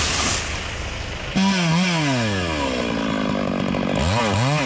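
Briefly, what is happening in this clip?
Chainsaw engine working a cut at the base of a large tree trunk.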